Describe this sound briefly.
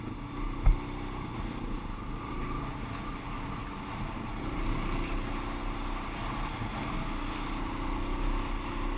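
Suzuki DR-Z400's single-cylinder four-stroke engine running while the bike rides along, with wind noise over the rider-worn camera.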